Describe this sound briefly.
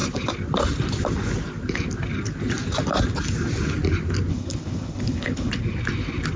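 A cat chewing a mouthful of raw horse meat, with short wet clicks and smacks of its jaws.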